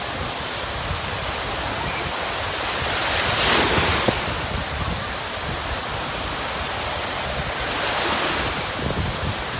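Rough, stormy sea surf breaking on the shore, with strong wind buffeting the microphone. The surf swells louder about four seconds in and again a little after eight seconds as waves crash.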